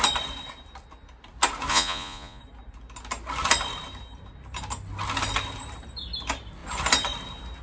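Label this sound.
generator pull-start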